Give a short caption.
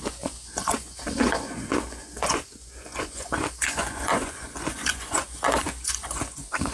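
A person chewing and biting crunchy fried food close to the microphone.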